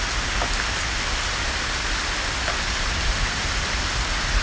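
Steady rain falling, a faint even hiss with a few scattered drops ticking.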